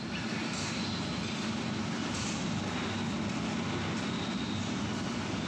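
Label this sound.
piglet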